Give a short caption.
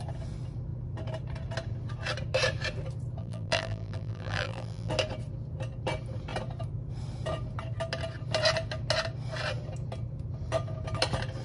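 A silicone spatula scraping corn out of a metal can and stirring it into a stoneware slow-cooker crock, making a scatter of short clicks, taps and scrapes.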